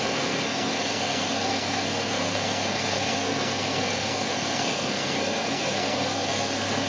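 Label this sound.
metal lathe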